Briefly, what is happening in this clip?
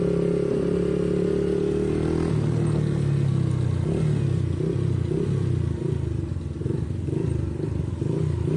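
Small motorcycle's engine running steadily at cruising speed while riding.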